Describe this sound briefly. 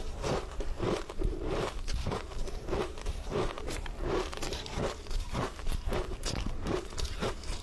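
Biting and chewing a compacted block of shaved ice.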